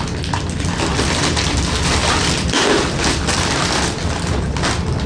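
Clear plastic bag crinkling and rustling as it is pulled off a robot vacuum cleaner, with a louder rustle about two seconds in.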